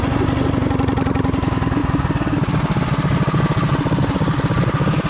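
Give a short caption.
Mini bike's small single-cylinder four-stroke engine running hard.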